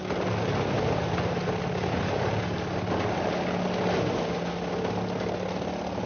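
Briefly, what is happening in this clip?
Large horizontal wood grinder running steadily under load, its diesel engine droning while the chain infeed and spiked feed roller pull in logs and stumps and the rotor grinds them to mulch.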